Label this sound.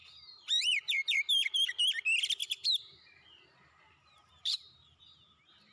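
magpie-robin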